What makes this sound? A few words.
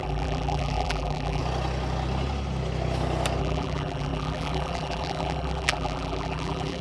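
tractor engine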